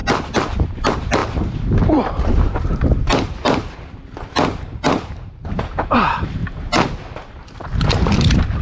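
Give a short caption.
Dozens of pistol shots from a competition handgun, fired in fast pairs and strings.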